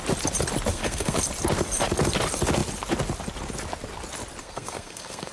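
Horses' hooves clip-clopping, a dense run of irregular hoofbeats from several ridden horses that thins out and fades toward the end.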